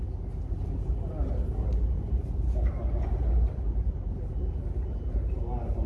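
Indistinct voices of a small group chatting as they gather, over a steady low rumble.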